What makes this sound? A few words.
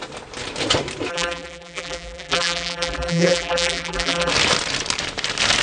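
plastic bag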